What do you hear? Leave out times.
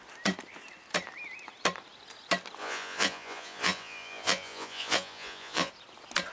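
Plastic fizzy-drink bottle struck again and again on a person's head.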